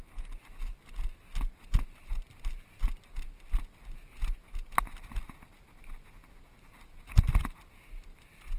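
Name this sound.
footsteps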